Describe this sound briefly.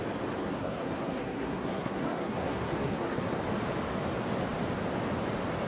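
Fast glacial river rushing over boulders through a narrow rock gorge: a steady, loud rush of whitewater, its hiss changing slightly in brightness several times.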